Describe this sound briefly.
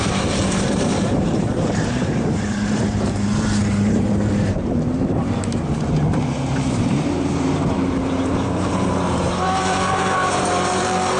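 Engine of an ex-police Police Interceptor sedan running hard around a dirt field track, its note rising and falling as it accelerates and lifts.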